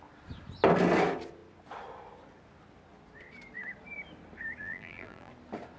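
A short, loud rasping burst of noise about a second in, then a blackbird singing faintly in the second half: short warbled phrases, with a click near the end.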